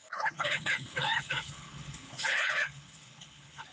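Native chicken calling: a quick run of short calls, then a longer, harsher call about two and a half seconds in.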